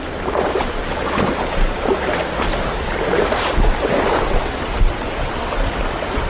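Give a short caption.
Steady rush of a fast river.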